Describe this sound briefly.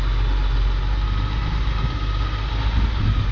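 Kenworth T880 semi-truck's diesel engine running steadily as the tractor pulls a loaded lowboy trailer slowly across a dirt yard.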